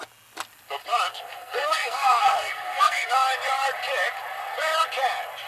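Mattel Talking Monday Night Football sportscaster voice unit playing a small battery-driven play record: a click as the lever is pushed, a few crackles, then a recorded announcer calling a play through the toy's small speaker, the voice thin and tinny with no bass.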